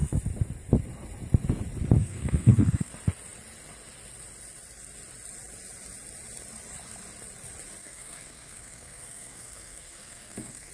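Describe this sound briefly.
Red-hot metal ball sizzling steadily as it burns into a block of mozzarella cheese and sends up thick smoke.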